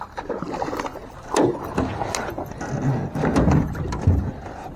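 Scattered knocks and clunks of gear against the hull of a small flat-bottom jon boat, with a sharp click about one and a half seconds in and a cluster of duller thumps about three and a half seconds in.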